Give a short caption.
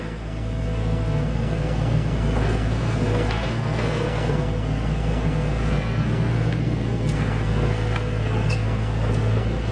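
SANY crawler excavator's diesel engine running steadily under load as the arm works the building.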